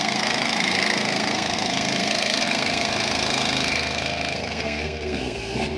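Sport quad bike (ATV) engine running hard at steady high revs, then revving up and down unevenly near the end as the quad comes closer.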